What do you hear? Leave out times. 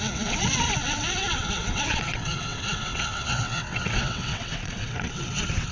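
Wind rumbling and buffeting on a body-worn action camera's microphone, uneven.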